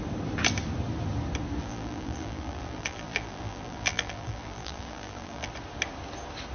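A kitten biting and clawing at a pile fabric mat: scattered small clicks and scratchy ticks, a few seconds apart and sometimes in quick pairs, over a low steady room rumble.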